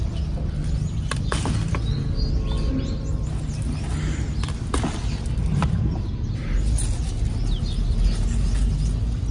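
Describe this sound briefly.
Outdoor background noise: a steady low rumble with scattered small clicks and faint bird chirps now and then.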